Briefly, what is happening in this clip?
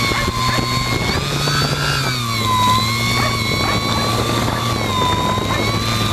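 Carboncore hexacopter's electric motors and propellers whirring steadily, recorded on board.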